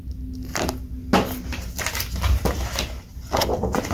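Laminated cards and a plastic folder being handled: a few light taps and clicks, then a flurry of rustling and clicking near the end as a page is turned.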